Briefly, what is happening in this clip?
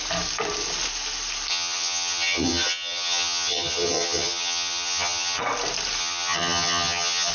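Sliced shallots and curry leaves sizzling in hot coconut oil in a cast-iron pan, with a wooden spatula scraping and knocking against the pan as they are stirred.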